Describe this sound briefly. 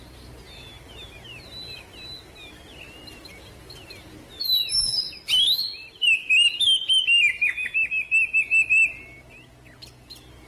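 Oriental magpie-robin singing.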